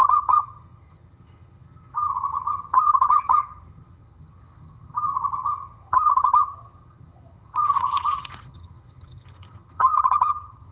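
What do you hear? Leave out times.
Zebra dove (perkutut) singing at close range.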